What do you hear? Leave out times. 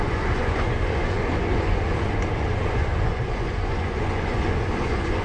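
Steady rushing and rumbling of a road bike (Canyon Aeroad) ridden uphill on tarmac: wind across the action camera's microphone and tyre noise from the road.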